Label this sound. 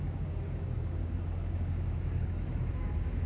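traffic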